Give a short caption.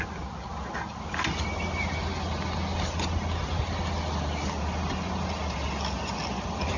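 Small metal parts of a brass water pressure regulator knocked and clicked while being fitted by hand.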